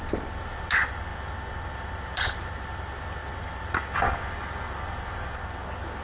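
Steady low hum of a competition hall, broken by about five short, sharp sounds, the loudest about a second and two and a half seconds in.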